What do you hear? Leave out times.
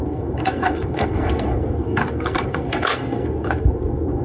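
Airsoft rifle being reloaded: irregular sharp clicks and clacks of magazines going in and out and the gun being handled, some in quick clusters.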